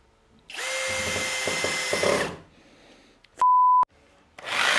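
Cordless drill running for about two seconds, starting just under a second in, driving a screw into a pine 2x4 boat frame. A short, loud, steady beep follows about three and a half seconds in, and near the end a power saw starts cutting through the lumber.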